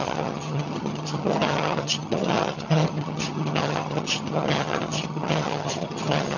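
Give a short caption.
Forge-shop din of a forging hammer working a glowing-hot steel billet.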